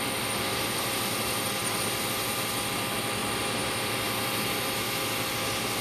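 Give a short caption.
Steady whine and rush of a parked jet airliner's turbine, several constant tones over a hiss that does not change, typical of the auxiliary power unit running at the stand.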